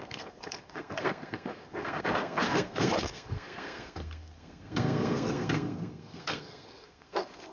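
Metal clunks, knocks and scraping as a metal casting and clamping pieces are shifted about on a milling machine table, with a longer sliding scrape about five seconds in.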